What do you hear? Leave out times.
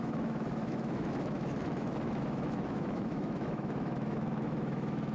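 Engine of a small wooden boat running steadily at an even pitch as the boat goes under way.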